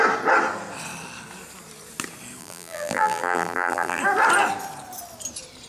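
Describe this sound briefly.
Giant Schnauzer barking during protection (bite-work) training, aroused at a decoy holding a bite sleeve.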